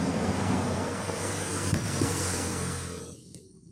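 A motor vehicle's rushing noise with a low hum, fading away near the end; a single click about two seconds in.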